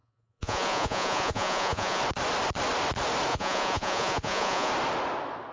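1911 pistol fired in a rapid steady string of about ten shots, two to three a second, starting about half a second in. The shots echo in an indoor range, and the echo dies away near the end.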